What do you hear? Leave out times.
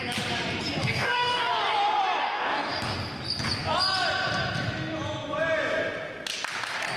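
Live sound of an indoor basketball game: the ball bouncing on the hardwood amid players' shouts and chatter, echoing in a large gym hall.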